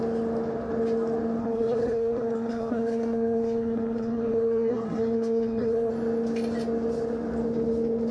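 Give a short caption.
Funicular car running along its inclined rail track, heard from inside the car: a steady two-tone hum from the drive over a running rumble, with faint irregular clicks.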